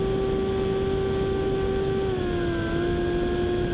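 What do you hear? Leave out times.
Onboard sound of an RC airplane's motor and propeller in flight.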